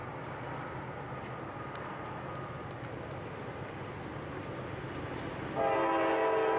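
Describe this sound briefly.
Norfolk Southern diesel freight locomotive's air horn sounding the grade-crossing signal as the train approaches: two long blasts, a short one and a final long one, over the rumble of the engines.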